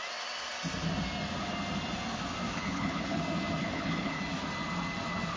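Ryobi One+ 18V brushless belt sander switched on, its motor running up to a steady high whine. About a second in, a lower, rough sanding noise joins as the 80-grit belt bites into the painted oak.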